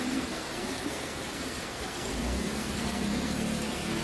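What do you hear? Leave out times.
Outdoor street ambience.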